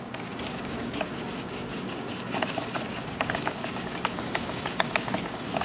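A stir stick scraping and clicking against the sides of a plastic mixing cup while blue pigment is stirred into epoxy. It starts about half a second in, grows into quick irregular clicks in the second half and stops near the end, over a steady low hum.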